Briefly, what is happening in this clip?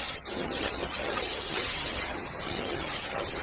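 High-pressure washer jet spraying water onto a semi truck's fuel tank, rear wheel and mudguard: a steady hiss of spray.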